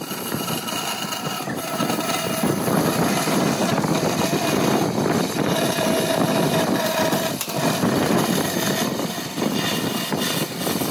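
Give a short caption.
Bandsaw running and cutting a curve through a wooden board, the cutting noise rising and falling as the wood is fed into the blade.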